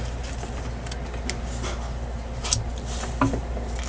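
Trading cards being handled and restacked, with a few soft clicks and light rustles at irregular moments over a steady low hum.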